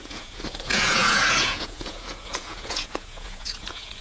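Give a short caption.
Close-up crunching and chewing of mouthfuls of powdery freezer frost, with a ceramic soup spoon scraping more frost off the frosted freezer wall. Many small crisp crackles.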